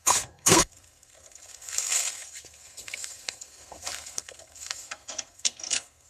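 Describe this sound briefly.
Hammer striking the rear strut's lower mounting bolt to drive it out of the knuckle: sharp metallic knocks in several bursts.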